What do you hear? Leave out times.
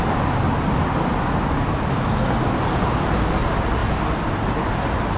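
Urban street ambience with steady road traffic noise.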